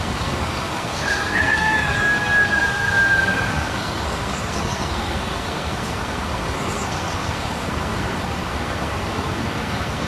Poznan, Naramowice district, nature reserve "Zurawiniec - at the pond
a stop at a quiet pond covered with duckweed and surrounded by thick bushes. big, dense trees pouring a rich, fading swoosh with thousands of their small leaves. sparse bird chirps, a rooster from a nearby farm. at one point a shriveled leaf fell down on the recorder.